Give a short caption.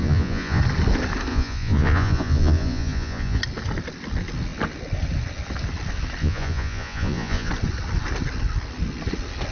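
Mountain bike ridden fast down a dirt trail: tyres rumbling and the bike rattling over roots and bumps, with wind buffeting the microphone.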